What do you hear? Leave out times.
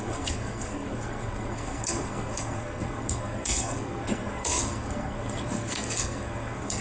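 Meat cleaver chopping a raw chicken into pieces on a cutting board: a few scattered knocks.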